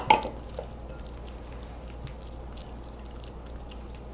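Silicone spatula stirring a mayonnaise, pesto and diced onion mixture in a glass bowl: soft wet squishing with faint ticks of the spatula against the glass, after two sharper knocks right at the start.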